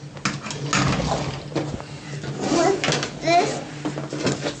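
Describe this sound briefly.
A few sharp knocks and clicks of a small wooden treasure chest being set down and handled on a wooden table, with short voice sounds from a child in between.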